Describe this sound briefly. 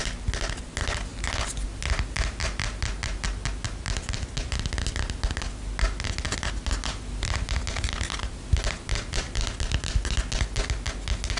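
Long fingernails tapping quickly on a passport's cover, a fast, uneven run of crisp taps with a few brief pauses.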